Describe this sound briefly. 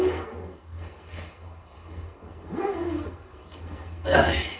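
A man grunting and breathing hard in a series of short efforts as he wriggles out of a down sleeping bag, with the bag's fabric rustling.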